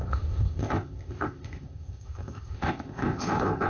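Scattered clicks and knocks of a vehicle jack being wound down by its handle and lifted out of a steel seat-mount box, with a few louder knocks about three seconds in.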